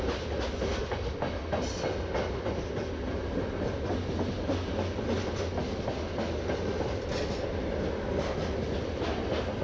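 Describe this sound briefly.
Freight train of covered hopper wagons rolling past at steady speed: a continuous rumble of wheels on rail with a run of clicks as the wagon wheels pass over the rail joints.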